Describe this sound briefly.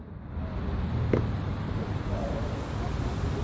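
Steady low outdoor background rumble with faint voices and a few light clicks.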